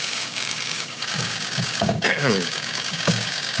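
Many camera shutters clicking rapidly and continuously, a dense press-photographer clatter as a new speaker comes to the podium, with a brief voice about two seconds in.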